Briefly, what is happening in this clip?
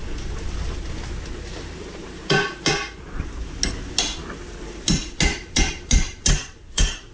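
Hammer blows on steel at a car's rear suspension knuckle, as when driving a bolt or punch through.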